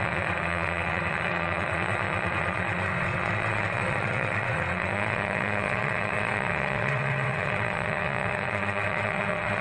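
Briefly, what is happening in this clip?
GAUI QuadX quadcopter's electric motors and propellers buzzing steadily in flight, close to the on-board camera, with a slight waver in pitch as the throttle shifts.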